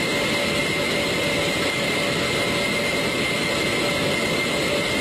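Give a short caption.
Jet airliner's engines spooling up from low power to takeoff thrust.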